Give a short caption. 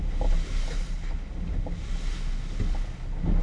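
Motorboat running across open sea: steady low engine and hull rumble, with wind buffeting the microphone and water rushing along the hull.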